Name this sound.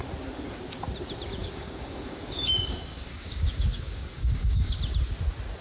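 bird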